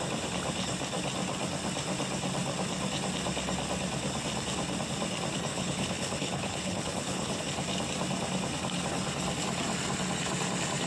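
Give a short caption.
1920s Weeden Type 14 toy steam engine running steadily, with a fast, even mechanical rattle from its small cylinder and flywheel.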